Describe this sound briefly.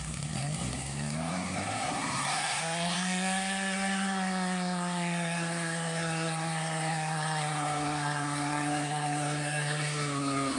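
Engine of an off-road trial vehicle bogged in deep mud, running steadily at low revs.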